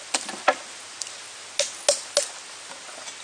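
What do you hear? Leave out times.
Knife chopping on a wooden cutting board.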